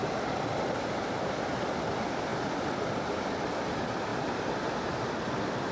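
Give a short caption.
Steady rushing of a creek's flowing water.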